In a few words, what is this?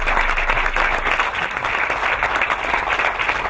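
applause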